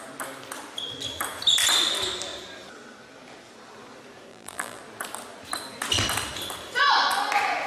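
Table tennis rallies: the ball clicks sharply off bats and table a few times a second, and the hits ring in a large hall. Near the end a voice shouts out.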